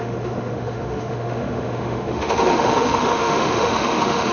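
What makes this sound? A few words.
drill press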